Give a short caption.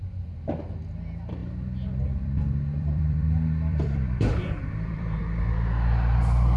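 A motor vehicle passes on a nearby road.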